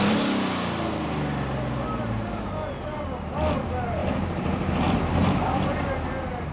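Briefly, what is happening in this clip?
A diesel John Deere 4455 pulling tractor under full load, dragging a sled.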